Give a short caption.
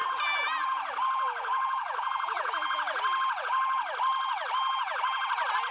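Emergency vehicle sirens from approaching red fire-department-style vehicles.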